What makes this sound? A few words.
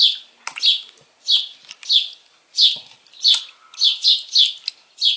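bird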